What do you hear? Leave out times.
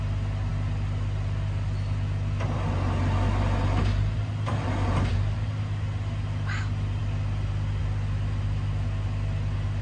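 Car engine idling: a steady low hum.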